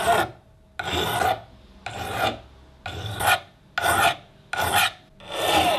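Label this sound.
metal file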